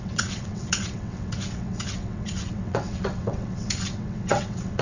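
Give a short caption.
Knife cutting the peel off an apple by hand.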